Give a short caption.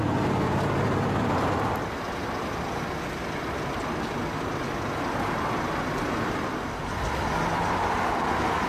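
Road traffic passing.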